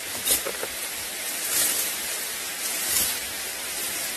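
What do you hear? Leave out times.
Leafy undergrowth rustling and crackling as weeds and brush are pulled up by hand. There are a few short bursts over a steady background hiss.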